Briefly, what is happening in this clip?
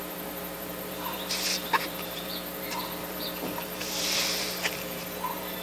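Steady low electrical hum.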